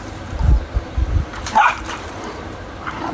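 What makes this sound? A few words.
water splashing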